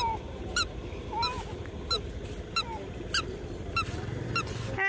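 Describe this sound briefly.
Birds calling outdoors.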